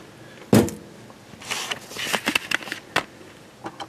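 A large electrolytic capacitor is set down on the workbench with one sharp knock about a second in. Then come light clattering and rustling as plastic case parts and components are handled, and a click near the end.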